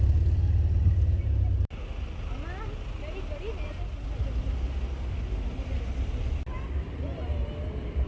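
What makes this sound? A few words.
car engine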